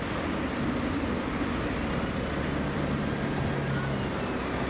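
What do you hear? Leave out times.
Town traffic running.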